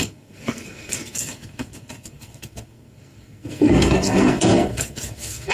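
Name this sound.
parakeet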